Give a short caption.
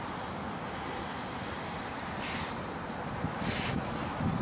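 Steady wind noise on the microphone mixed with the hum of highway traffic.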